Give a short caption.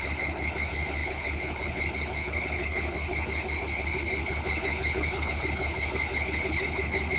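Heavy diesel engine of a motor grader idling steadily.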